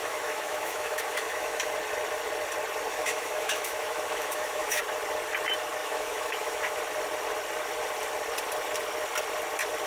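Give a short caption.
Brushing, wiping and scraping on a stainless-steel wok range and its burner rings, with scattered sharp clicks and metal clatter, over a steady machine hum.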